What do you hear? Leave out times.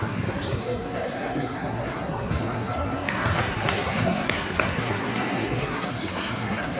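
A basketball game in a large, echoing gym: a basketball bouncing on the court floor as it is dribbled, among the voices of players and people on the sidelines calling out.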